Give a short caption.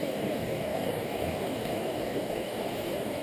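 Steady, muffled rushing of a river flowing over shallow riffles.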